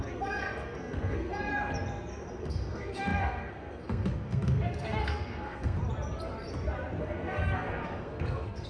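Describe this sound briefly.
Basketball being dribbled on a gym's hardwood court, the bounces coming in runs, with shouts and voices echoing around the hall.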